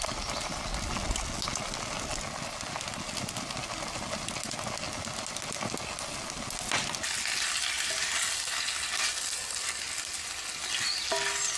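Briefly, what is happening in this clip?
Bacon sizzling and spitting in a cast-iron frying pan over a wood fire.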